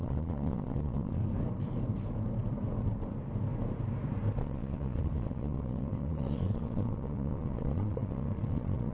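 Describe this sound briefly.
Steady low rumble of wind and road noise on the microphone of a camera moving through city traffic.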